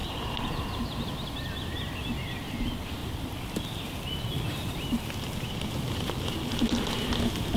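Forest ambience with birds chirping and trilling in the background, and the light footsteps and rustling of a small dog moving over the forest floor. A sharp tap sounds about seven seconds in.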